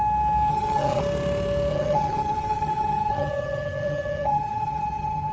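Railway level-crossing warning siren sounding a two-tone hi-lo signal, stepping between a higher and a lower tone about every second, warning that the crossing barrier is closing. Low traffic engine noise runs underneath.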